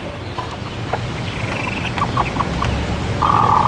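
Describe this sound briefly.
Chickens clucking.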